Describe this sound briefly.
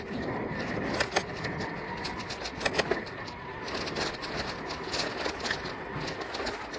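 Electric mountain bike ridden along a dirt forest trail: steady tyre noise over the ground.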